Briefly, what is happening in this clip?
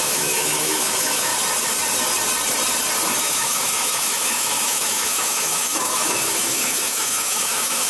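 Sawmill machinery running.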